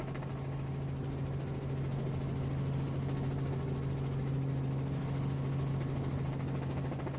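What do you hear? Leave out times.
Steady engine and rotor noise heard inside the cabin of a small helicopter in flight, with a strong, even low hum.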